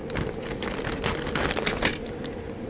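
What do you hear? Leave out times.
Large clear plastic LEGO parts bag crinkling irregularly as hands rummage inside it for a piece.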